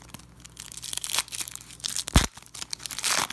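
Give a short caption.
Wrapper of a Wacky Packages sticker pack being torn open and crinkled by hand, after a few light handling clicks.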